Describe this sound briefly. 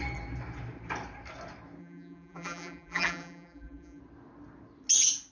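Peach-faced lovebird moving about its wire cage: scattered light clicks and rustles.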